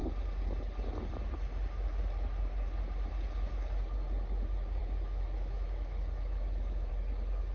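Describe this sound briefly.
V/Line N class diesel-electric locomotive running as it creeps slowly along the tracks hauling passenger carriages: a steady low engine rumble, with a few knocks and clicks from the wheels and rails.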